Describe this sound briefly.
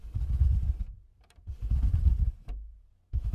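Fingertips rapidly tapping and scratching on the plastic casing and paper-support flap of a printer-scanner.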